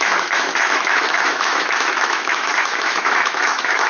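Small audience applauding, many hands clapping steadily.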